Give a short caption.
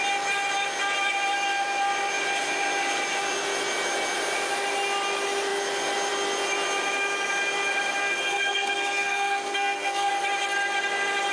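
Multi-spindle four-axis CNC wood carving machine running, its row of router spindles cutting wood together: a steady whine of several constant tones over a hiss of cutting.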